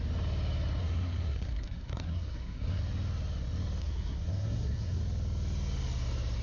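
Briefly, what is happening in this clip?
Harley-Davidson Ultra Limited's V-twin engine running at low speed, a steady low rumble with small rises and falls of throttle as the heavy touring bike is ridden slowly past.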